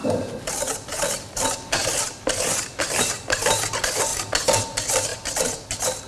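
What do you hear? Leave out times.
Wire balloon whisk beating a thin egg-and-milk cake batter by hand in a stainless steel mixing bowl, clinking and scraping against the metal in rapid strokes.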